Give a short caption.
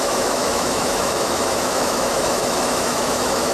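Steady rushing noise of an aircraft in flight, the airflow and engine noise of the camera aircraft flying alongside, even in level with no changes.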